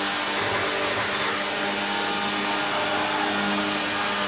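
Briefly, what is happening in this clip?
Hovercraft engine and propeller fan running steadily as the craft skims across the water, a constant-pitch hum over a rushing noise.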